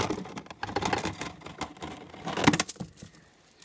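Plastic toys clattering and rustling as hands rummage through a toy box, irregular clicks and knocks with one sharper knock a little before three seconds in, then quieter.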